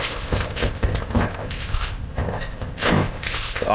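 Foil-wrapped Panini Prizm card packs being pulled from their box and stacked: light rustling and soft clicks, with one louder scrape about three seconds in.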